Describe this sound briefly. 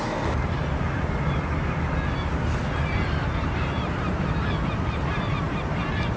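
A coach's engine running as it drives by, with a few short hisses.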